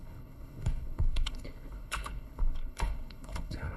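Irregular clicking of a computer keyboard and mouse, about a dozen sharp clicks that begin about a second in.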